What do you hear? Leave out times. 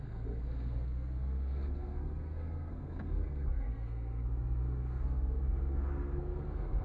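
A car's engine and tyre noise heard from inside the cabin while driving through town streets.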